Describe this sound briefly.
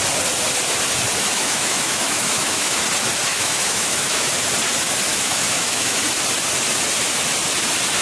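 Waterfall rushing: a steady, even hiss of falling water that is strongest in the high end, with a few faint clicks.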